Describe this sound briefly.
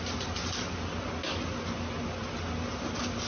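Large cardboard shipping box being worked open by hand: a few short scrapes and knocks of cardboard.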